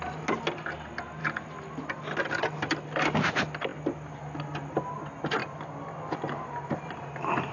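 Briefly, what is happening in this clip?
Metal wrench clinking against the brake line fittings of a brake master cylinder as the lines are undone.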